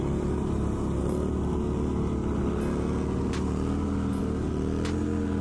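Motorcycles running at road speed, with heavy wind rumble on a helmet-mounted microphone. In the second half, engine pitch rises and falls as the bikes around are revved, and there are two sharp ticks.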